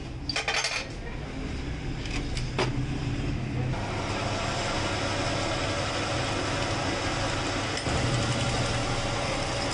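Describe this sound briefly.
A few metal clinks and knocks as a shock absorber rod is clamped in a lathe's three-jaw chuck.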